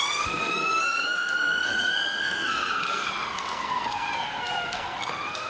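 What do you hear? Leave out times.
Emergency vehicle siren over street traffic.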